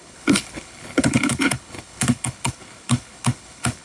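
Fingers in plastic gloves clicking and tapping on a plastic bottle of Gain dish soap. One loud click about half a second in, a quick flurry of taps, then single taps at uneven spacing.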